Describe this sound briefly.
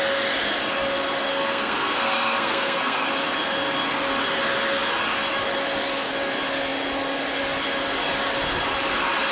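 Mac Allister MBV2800 2800 W corded electric blower vac running on the blow setting.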